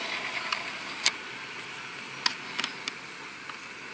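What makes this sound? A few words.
camera handling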